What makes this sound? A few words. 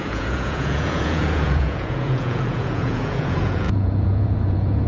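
vehicle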